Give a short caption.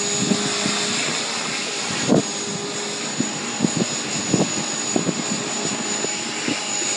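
Align T-Rex 500 Pro electric RC helicopter in flight: a steady high motor whine with rotor blade noise that swells and fades as it manoeuvres.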